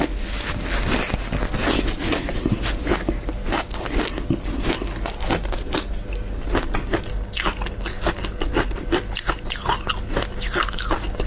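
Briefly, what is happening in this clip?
Crunching and chewing of packed shaved ice coated in matcha powder, heard close on a clip-on microphone: a dense, irregular run of crisp crunches with no pause.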